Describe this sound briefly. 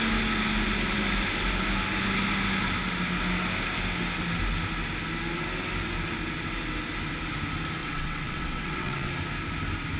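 Snowmobile engine running steadily under a rider's throttle.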